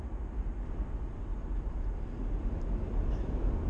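Steady road and wind noise inside the cabin of a Mitsubishi Outlander PHEV at highway speed into a strong headwind, with its petrol engine running in series hybrid mode.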